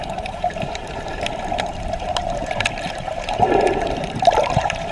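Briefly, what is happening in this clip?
Shallow-sea ambience heard with the microphone underwater: a steady, muffled wash of moving water, with scattered sharp clicks and crackles throughout.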